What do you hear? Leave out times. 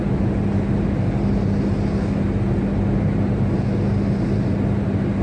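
A steady low hum over constant background noise.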